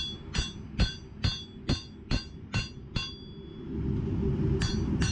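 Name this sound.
hammer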